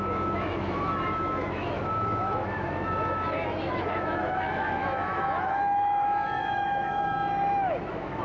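Crowd voices over the low steady drone of the shuttle transporter's machinery, with a vehicle warning beeper sounding about one and a half times a second until about three seconds in. About five and a half seconds in, one voice gives a long drawn-out call.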